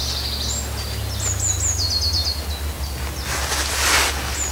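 A songbird singing short runs of high, quick, falling notes, repeated several times, over a steady low hum. About three and a half seconds in comes a brief rustle, most likely the nylon hammock fabric being handled as it is gathered into its sleeve.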